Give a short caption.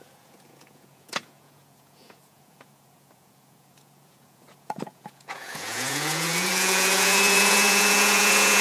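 A handheld electric orbital sander is switched on and spins up to a steady whine as it sands the wooden carving.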